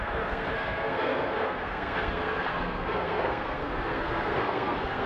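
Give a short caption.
Boeing 767-300 freighter's twin turbofan engines on final approach, growing louder as the aircraft nears.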